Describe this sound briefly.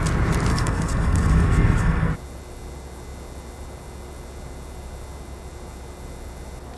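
Machine-shop noise.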